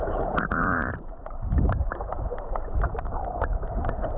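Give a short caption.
Muffled underwater sound through a submerged camera's microphone: a dull rushing with a low rumble and many sharp clicks and ticks, while a hooked red emperor is pulled up through the water on a jig.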